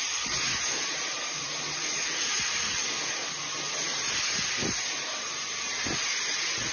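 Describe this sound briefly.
BuTure VAC cordless stick vacuum running steadily, a whooshing motor hiss with a steady whine, as its floor head is pushed across a hard floor. Short sharp clicks come now and then.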